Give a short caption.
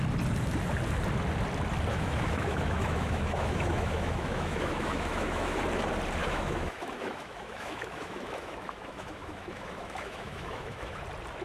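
Sea waves washing and lapping against a seawall.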